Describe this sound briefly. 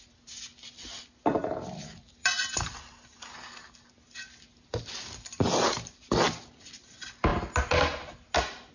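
Scattered knocks and clatters as chopped garlic, ginger and black fungus are tipped and scraped off a plastic cutting board into a stainless-steel bowl of raw spare ribs, with quiet gaps between.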